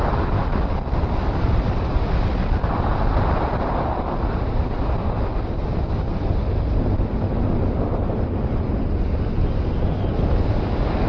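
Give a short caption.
Wind rushing over the microphone of a motorcycle riding at speed.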